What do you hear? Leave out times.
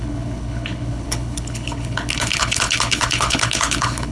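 A small bottle of alcohol ink shaken by hand.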